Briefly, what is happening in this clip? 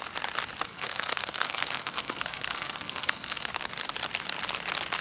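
Steady rain falling: an even hiss of many small drop hits.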